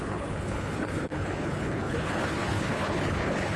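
Steady low rumble with a hiss underneath, with no distinct events and getting slightly louder toward the end.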